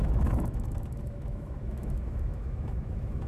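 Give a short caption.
Car driving along a sandy dirt road: a steady low rumble of engine and tyres.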